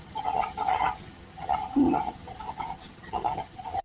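Marker pen writing a line of words, heard as very faint short strokes.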